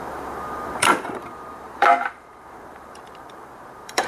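Locking pliers clamped to a plywood template on the fibreglass hull being released with a sharp snap about a second in. About a second later comes a knock with a brief ring as the pliers and template come off, and a quick run of clicks near the end.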